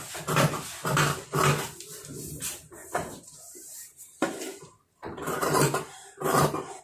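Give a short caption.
Tailor's scissors cutting blouse fabric along a pinned paper pattern on a table.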